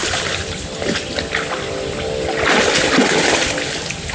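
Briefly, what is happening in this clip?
A hooked blue catfish thrashing at the surface as it is hauled in to the bank, making irregular splashes and sloshing in the river water.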